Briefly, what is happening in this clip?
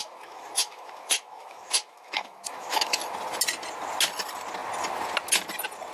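Hammer blows on a handled hot-cut chisel, driving it into leaf-spring steel on an anvil.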